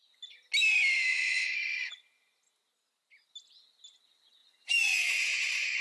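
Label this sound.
hawk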